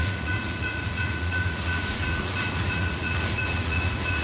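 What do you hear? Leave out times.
Union Pacific mixed freight train's covered hopper cars rolling past: a steady low rumble and wheel-on-rail noise.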